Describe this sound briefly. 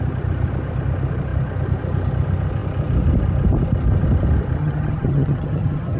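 Land Rover turbo-diesel engine labouring off-road.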